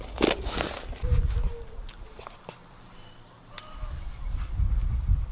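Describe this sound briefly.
Low rumbling from a handheld camera's microphone being handled and moved about outdoors.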